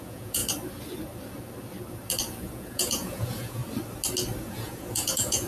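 Computer mouse clicks, faint and sharp, mostly in quick press-and-release pairs about a second or so apart, with a quicker cluster of clicks near the end.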